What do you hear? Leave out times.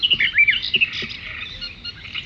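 A busy chorus of small birds chirping, many quick high calls overlapping without a break.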